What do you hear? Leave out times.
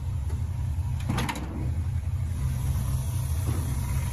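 350 small-block Chevy V8 with an Edelbrock four-barrel carb and Flowmaster exhaust idling with a steady low rumble.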